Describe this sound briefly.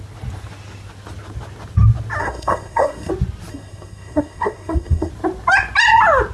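Newborn fox red Labrador puppies, about two and a half weeks old, squeaking and whining in short scattered calls.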